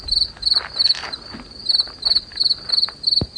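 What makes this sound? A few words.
cricket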